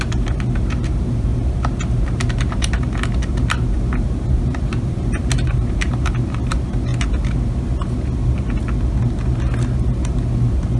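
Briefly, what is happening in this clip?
Scientific calculator keys being pressed one after another: faint, irregular plastic clicks as a long multi-term sum is keyed in.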